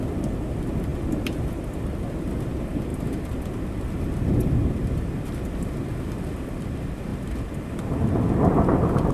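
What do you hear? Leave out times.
Thunderstorm: steady heavy rain with rolling thunder.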